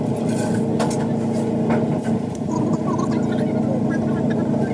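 A steady motor hum, with short high chirps and a few sharp clicks scattered over it.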